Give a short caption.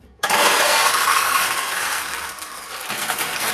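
A handful of steel pachinko balls poured by hand into a vintage Heiwa Single Shot pachinko machine, clattering as they run through its metal hopper and runways.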